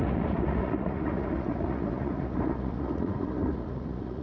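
Thunder rumbling with the hiss of rain, fading slowly.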